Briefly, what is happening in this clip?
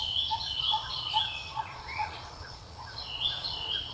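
Several birds singing and calling.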